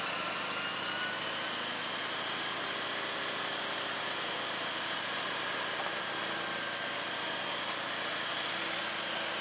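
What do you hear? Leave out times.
Multiple tie tamper (railway track tamping machine) running in place: a loud, steady mechanical din with a high whine that drifts slightly in pitch.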